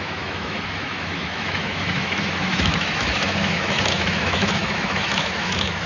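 OO gauge model train running past close by: a steady rushing hiss from its wheels and drive on the track, swelling to its loudest between about two and a half and five and a half seconds in, with a string of light clicks as the wheels run over the track.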